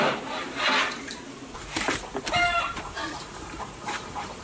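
Two sharp knocks of a spoon inside the metal drum of a washing machine used as a butter churn, then hens clucking several times.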